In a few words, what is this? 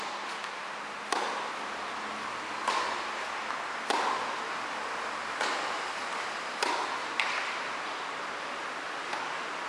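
tennis racquet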